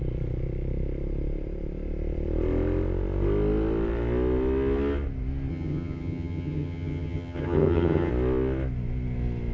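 Suzuki Raider 150 Fi's single-cylinder four-stroke engine, fully warmed up, accelerating hard under load. The revs climb, fall back sharply at an upshift about five seconds in, climb and fall back again shortly before the end, then start rising once more.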